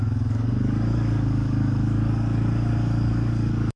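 A vehicle engine running steadily, its pitch rising a little about a second in, with a brief break in the sound near the end.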